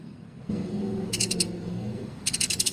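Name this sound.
woodpecker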